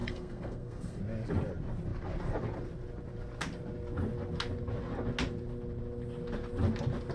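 Handling noises at a workbench as fur pelts are laid out and moved about: soft rustles with a few sharp clicks and knocks in the middle, over a steady electrical hum.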